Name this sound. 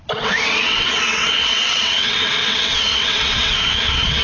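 leaf blower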